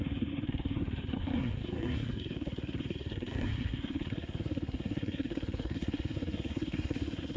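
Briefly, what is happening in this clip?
Husqvarna FC 250 four-stroke single-cylinder motocross bike engine running at a steady pitch.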